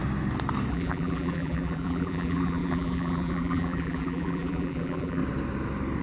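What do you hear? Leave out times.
Engine of a small vehicle running steadily while driving along, a low even hum.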